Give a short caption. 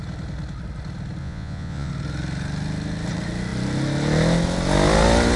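Motorcycle engine running under way, with road and wind noise, heard from a camera mounted on the bike.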